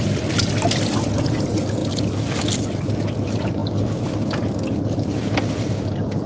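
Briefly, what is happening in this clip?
Small river fishing boat's motor running steadily with a low hum, with water moving around the hull and occasional light clicks and knocks.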